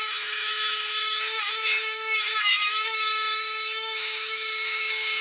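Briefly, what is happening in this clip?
Electric jigsaw cutting through MDF with a steady, high motor whine.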